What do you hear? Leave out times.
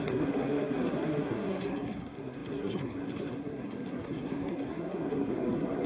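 Cabin noise inside a Boeing 737-800 landing: the steady roar of its CFM56 engines and the airflow.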